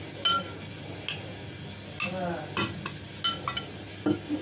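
A utensil lightly clinking against a glass bowl as yogurt starter is scooped out into a jar of warm milk: about eight separate short clinks, spread unevenly over a few seconds.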